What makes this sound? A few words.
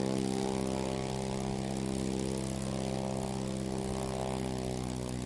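propeller plane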